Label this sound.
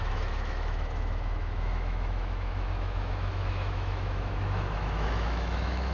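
tractor engine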